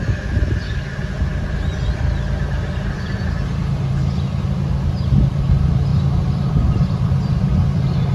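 Approaching diesel freight locomotives, heard as a low, steady engine rumble that slowly grows louder as the train nears.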